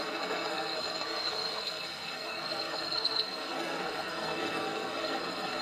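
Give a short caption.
Metal lathe turning a miniature petrol-engine crankshaft between centres, the tool cutting the centre bearing journal: a steady high-pitched squeal over the running machine, with occasional sharp clicks.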